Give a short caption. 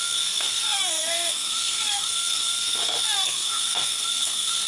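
A corded angle grinder switches on and grinds the rusty metal of an old bench end. Its motor whine dips in pitch over and over as it is pressed into the metal and recovers as the pressure comes off, over a steady high hiss.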